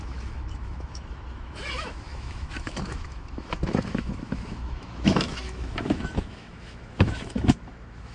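Handling noise of fishing gear on a boat deck: rustling of a fabric fish bag as a caught pike is packed into it, with several sharp knocks and clunks, the loudest two a little before the end. A steady low rumble runs underneath.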